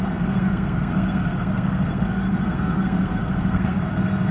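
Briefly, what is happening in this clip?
Heavy armoured vehicle's diesel engine running steadily at idle.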